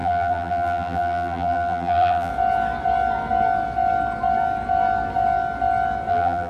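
Railway level-crossing warning bell ringing in an even, steady rhythm of about two dings a second, each ding fading before the next. It is the signal that a train is approaching the crossing.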